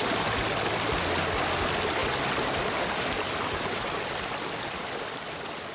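Water rushing and splashing over rocks in a small mountain stream: a steady rush that fades gradually away toward the end.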